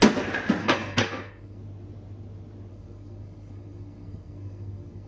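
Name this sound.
clatter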